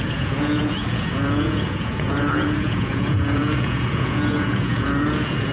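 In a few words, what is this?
frog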